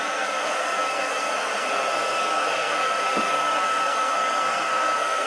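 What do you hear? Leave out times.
Mini handheld heat gun running steadily: a blower hiss with a steady high whine, heating heat-shrink tubing over a soldered wire splice.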